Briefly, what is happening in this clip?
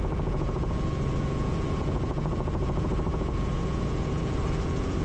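Helicopter in flight: loud, steady engine and rotor noise with a constant high whine running through it.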